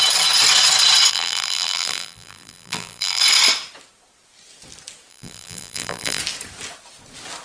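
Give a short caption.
The hand winch of an Edma drywall and OSB panel lift is being cranked to raise a board to the ceiling, its ratchet lock clicking continuously.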